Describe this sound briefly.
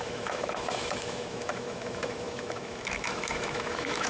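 Scattered small clicks, scrapes and knocks of a wall outlet being unscrewed and pulled out of its electrical box.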